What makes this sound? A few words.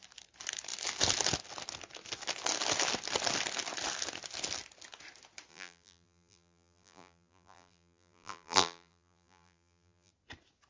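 cellophane wrap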